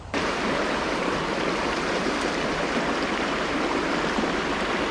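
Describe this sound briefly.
A shallow, rocky mountain stream rushing over stones in a riffle.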